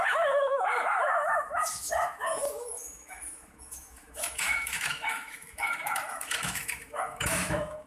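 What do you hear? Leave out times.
Dog barking in repeated loud bursts, some short and some drawn out, with brief gaps between them.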